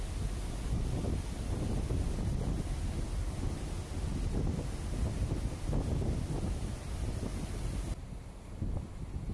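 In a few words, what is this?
wind noise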